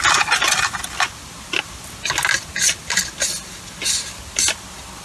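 Light clicks and crackles from a small plastic dipping-sauce cup being handled while she chews, the loudest crackle about two and a half seconds in.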